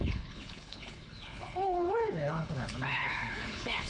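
A person cries out "oy" with a rising-and-falling pitch, then laughs "ha ha", about two seconds in.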